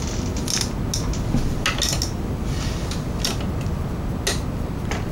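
Scattered light clicks and taps of a plastic Transformers Grimlock action figure's joints and parts as it is handled and posed, about seven or eight sharp clicks spread unevenly.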